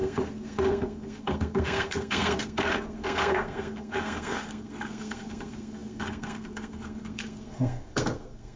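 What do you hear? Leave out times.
Irregular metallic clicks and scrapes of a wrench.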